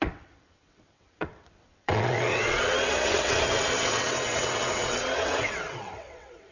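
A few light knocks of wood being handled, then a power saw starts abruptly and crosscuts a thick board, the blade's sound turning harsher while it is in the wood. The saw then spins down over about two seconds, its pitch falling.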